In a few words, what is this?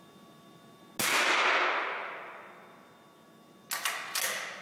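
rifle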